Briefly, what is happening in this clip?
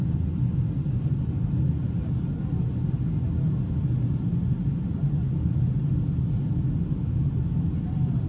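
Steady cabin noise inside a Boeing 757-200 airliner on descent: a low, even rumble of its Pratt & Whitney PW2037 engines and the airflow over the fuselage.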